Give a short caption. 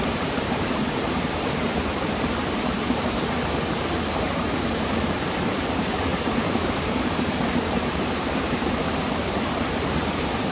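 Small, shallow forest stream running over rocks with a steady, even rush of water.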